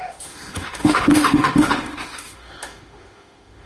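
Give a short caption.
Metal knocks and clunks as a Volkswagen transmission is pulled away from the engine.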